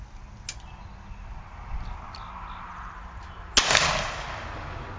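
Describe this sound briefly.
Small Sharps-style single-shot rifle being handled, with scattered metallic clicks of the action.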